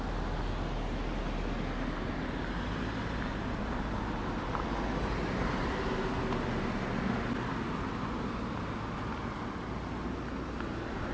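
Steady roadside background noise: a low, even rumble of road traffic.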